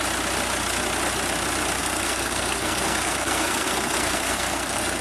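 Fiat 640 tractor's diesel engine running steadily while it drives a shaft-coupled irrigation water pump, over the rush of a thick jet of water pouring from the 7-inch delivery pipe into a concrete tank.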